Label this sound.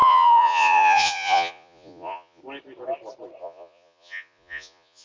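siren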